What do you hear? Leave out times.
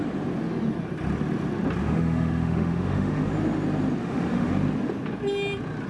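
Diesel engine of a JCB 3DX backhoe loader running under load, its pitch rising and falling as it works.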